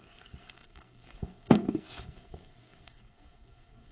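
Flour dough being kneaded by gloved hands in a stainless steel bowl: irregular soft squishes and taps, with one louder knock against the bowl near the middle.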